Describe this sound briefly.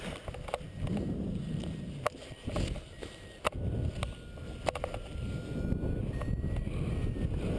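Wind buffeting the microphone during a paraglider launch and takeoff.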